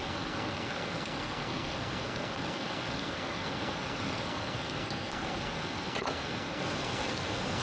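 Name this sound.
mixing bowl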